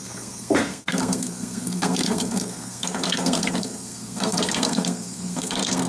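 Tap water running into a stainless steel sink, the splashing swelling and easing unevenly, with a brief dip about a second in.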